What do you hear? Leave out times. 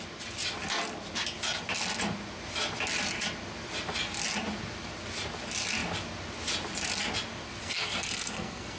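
Ratchet wrench clicking in irregular spurts, with metal tools clanking, as a puller's forcing screw is cranked against a blower motor shaft frozen in the hub of a squirrel-cage wheel.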